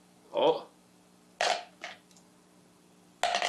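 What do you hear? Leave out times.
Small dice dropped one at a time with chopsticks into a plastic cup and back out onto a wooden table.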